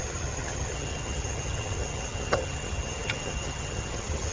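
Steady low room hum and hiss, with two small clicks about two and a half and three and a half seconds in.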